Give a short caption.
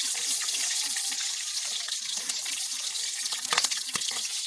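Chicken leg pieces sizzling in hot oil in a kadai, with scattered crackling pops.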